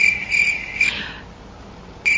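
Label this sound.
cricket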